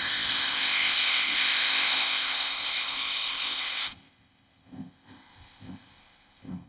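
Black 5 steam locomotive starting away with steam blasting from its open cylinder drain cocks: a loud, steady hiss that cuts off suddenly about three and a half seconds in. After that come soft, slow exhaust chuffs about one a second as the engine gets under way.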